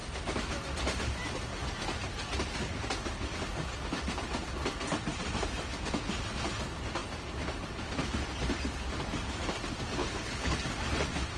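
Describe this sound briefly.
Passenger train running at speed, heard from inside a coach: steady wheel rumble and clickety-clack on the rails.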